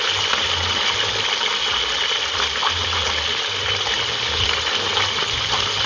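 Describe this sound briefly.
Small whole fish deep-frying in hot coconut oil in a large wok: a dense, steady sizzle with fine crackling.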